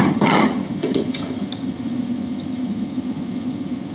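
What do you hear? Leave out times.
Scattered small clicks and knocks of a screwdriver and metal server parts being handled, over a faint steady hum.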